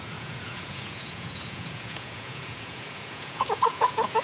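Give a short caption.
Chicken clucking.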